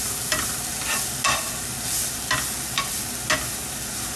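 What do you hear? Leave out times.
Julienned carrots and leeks sizzling in a nonstick frying pan while a slotted spatula stirs them, knocking and scraping against the pan: a steady sizzle with irregular sharp taps.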